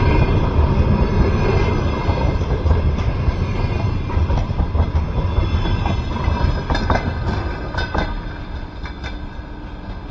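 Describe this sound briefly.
Double-deck passenger coaches rolling past at speed.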